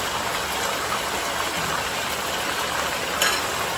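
Chicken pieces sizzling in hot oil in a nonstick pan over high heat, a steady hiss, with one brief tap about three and a half seconds in.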